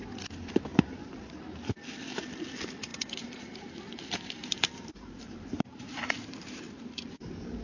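Bubble wrap crinkling and rustling as it is handled and cut open with a utility knife, with scattered small clicks and crackles.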